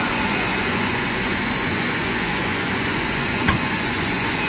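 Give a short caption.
Rubber hose extrusion production line running.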